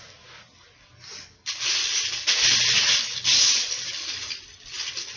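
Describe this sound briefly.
Hands rummaging through a large heap of loose Lego bricks.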